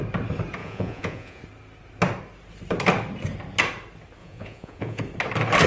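A brass box lock on a door being worked by hand: scuffing and handling noise, then several sharp clacks of the lock and door in the second half.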